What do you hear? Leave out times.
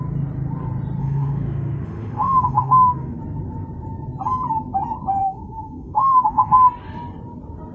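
Crossbred perkutut (zebra dove) cooing.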